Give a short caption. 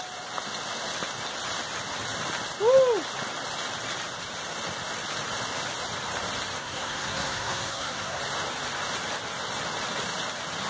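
Heavy rain falling steadily, with water gushing off the roof and splashing onto the pavement.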